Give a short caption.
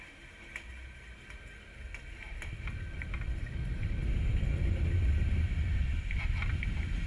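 Sound on board the Armadillo Aerospace STIG-A suborbital rocket high in flight.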